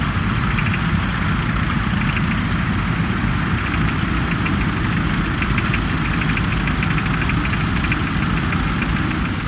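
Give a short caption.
Several vintage tractor engines running steadily at work, with a fast, even putter.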